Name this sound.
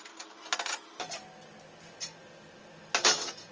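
hammer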